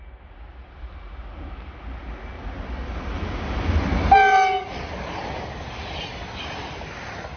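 SJ X55 electric multiple unit approaching, its running noise building, then one short horn blast about four and a half seconds in, followed by the steady noise of the train passing.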